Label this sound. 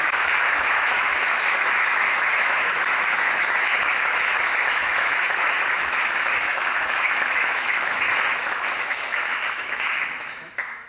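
audience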